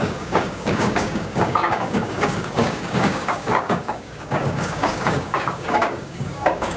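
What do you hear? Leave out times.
Wooden gearwork of a mill turning.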